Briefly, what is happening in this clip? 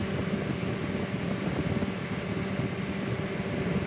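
Daihatsu Gran Max 1.5's electric radiator cooling fan running at close range with the engine idling: a steady whir and rush of air with a constant low hum. The fan has been cut in by the coolant temperature (ECT) sensor at operating temperature, a sign that the sensor is working normally.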